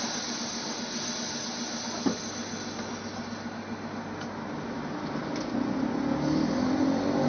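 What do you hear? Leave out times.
Electric multiple unit pulling away from a platform: a hiss and a single click early on.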